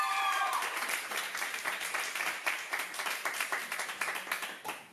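Audience clapping and applauding, with a high held cheer from someone in the crowd during the first second; the applause thins out and fades near the end.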